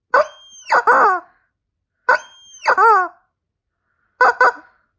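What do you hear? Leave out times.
Rubber chicken squeak toy squeezed over and over.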